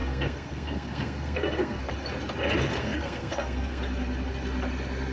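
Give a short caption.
Kobelco SK200 hydraulic excavator's diesel engine running steadily under load as it digs and swings.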